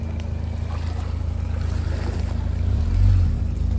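Ford Bronco Sport SUV's engine running low and steady as it crawls over a muddy forest trail, with a brief swell about three seconds in.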